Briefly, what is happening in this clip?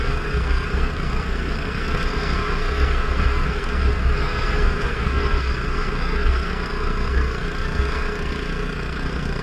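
Motorcycle engine running at a steady cruising speed on a gravel road, heard from a helmet-mounted camera with wind rumbling on the microphone.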